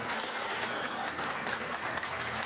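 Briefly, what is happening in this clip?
A roomful of people applauding steadily, a dense wash of hand claps.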